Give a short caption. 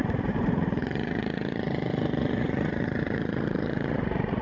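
Small engine of a motorized trike running steadily under way.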